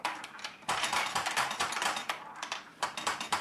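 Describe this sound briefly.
Hungry Hungry Hippos game: the plastic hippo heads clack rapidly as the levers are pressed, with marbles rattling on the board.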